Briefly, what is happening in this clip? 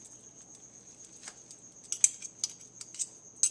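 Metal clinking and scraping on a stainless steel pot as slow-cooked pork roast is pulled apart with forks, in scattered sharp clicks that come in clusters. A faint steady high whine sits under it.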